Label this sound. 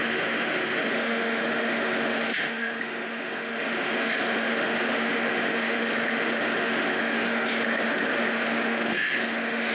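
machine hum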